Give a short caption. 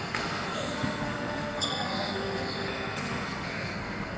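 Background din of a busy badminton hall: short high squeaks and sharp hits from play on the surrounding courts over a steady hall noise.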